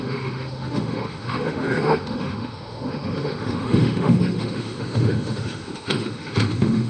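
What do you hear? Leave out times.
A pack of black mouth cur hog dogs wrestling an overturned plastic wheelbarrow: a rough, rumbling scuffle as the tub and wooden handles are dragged and tossed on the grass, with a few sharp knocks of the wheelbarrow being hit and flipped.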